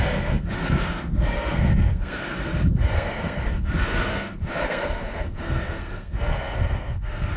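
A person breathing hard and fast, close to the microphone, each breath in and out following the last at an even pace, with low rumbles of wind or handling underneath.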